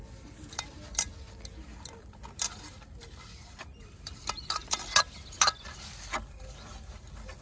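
Hand mixing fishing bait in a steel bowl: scattered sharp clicks and knocks of fingers and wrist against the metal bowl, clustered about the middle, with soft rubbing of the damp mix between them.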